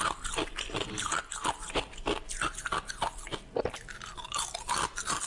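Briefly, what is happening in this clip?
Clear ice cubes being bitten and chewed, a dense run of sharp cracks and crunches that comes in repeated bouts as each piece is broken up between the teeth.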